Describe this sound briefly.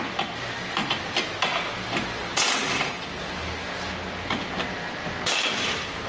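Irregular metal clicks and knocks of hand tools on the front suspension's ball-joint fasteners.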